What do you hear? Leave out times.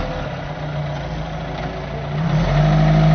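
Vintage saloon car engine running at low speed while the car manoeuvres, its revs rising and falling again several times.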